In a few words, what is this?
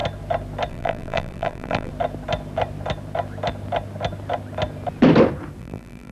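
clock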